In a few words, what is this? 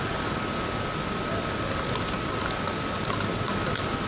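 computer keyboard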